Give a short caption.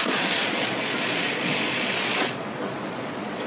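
Cardboard outer sleeve of a boxed action figure sliding off the inner box: a few short scrapes.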